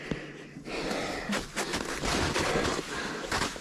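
Footsteps in snow with a winded hiker's heavy breathing, several sharp steps over a few seconds.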